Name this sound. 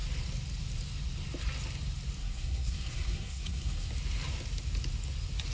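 frying fish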